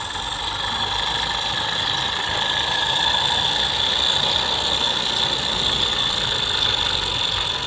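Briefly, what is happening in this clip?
A 16 mm scale garden-railway model train running along the track.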